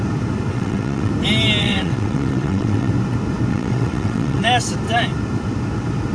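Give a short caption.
Steady low rumble of road and engine noise inside a moving car's cabin, with a few short voice sounds from the driver now and then.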